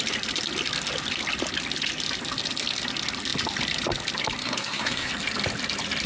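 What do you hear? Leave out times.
Faucet running a steady stream of water into a stainless steel sink.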